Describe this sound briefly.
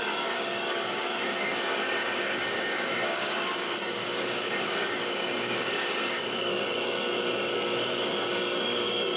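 Table saw ripping pine boards, with its dust collector running.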